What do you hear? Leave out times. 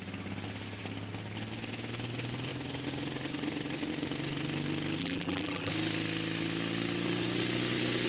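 John Deere light limited pulling tractor's diesel engine under full power on a pull.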